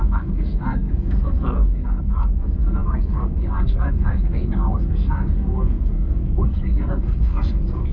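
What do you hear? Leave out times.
Cabin noise inside an Airbus A320-200 rolling along the runway after landing: a loud, steady low rumble.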